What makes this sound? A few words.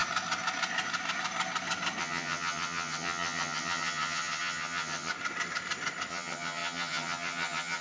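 diesel train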